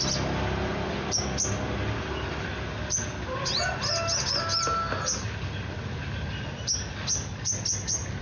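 Brown-throated sunbird (sogon) calling: sharp, high chirps, some single and some in quick runs of several. A lower, drawn-out call sounds in the background near the end.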